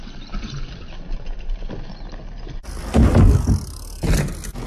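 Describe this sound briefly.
Bicycle riding over jump ramps on gravel: tyres rolling on gravel with a series of thuds and rattles as the bike hits the ramps and lands, about nine in all.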